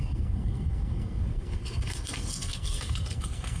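A quick run of light clicks and rustles from a small paper seed envelope being handled and tapped, starting about two seconds in and lasting about a second and a half, over a low steady rumble.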